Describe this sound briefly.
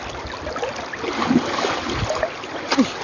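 River water splashing as a man jumps in and wades through a shallow river, lunging with a spear after fish.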